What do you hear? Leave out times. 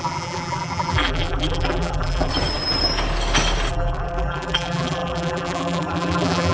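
Steady truck engine running sound, laid over in blocks that cut in and out abruptly.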